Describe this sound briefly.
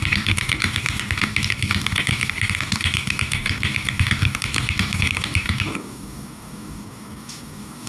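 Rapid typing on a Leobog K81 mechanical keyboard with its stock, unmodified switches and stabilizers.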